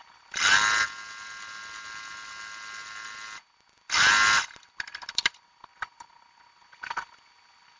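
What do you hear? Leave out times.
Sewing machine stitching in three runs, the first two long and the third short.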